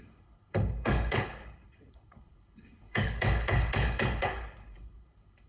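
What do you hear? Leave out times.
A wooden mallet striking a wide chisel, chopping out the waste of a halving joint in timber.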